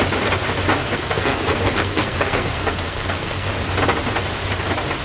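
Raindrops pattering on the roof and glass of a Toyota 4Runner, heard from inside the cargo area as a faint, irregular run of soft ticks.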